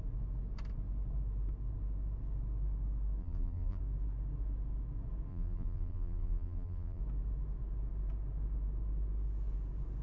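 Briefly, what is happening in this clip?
Car driving along a street: a steady, loud, low rumble of road and engine noise.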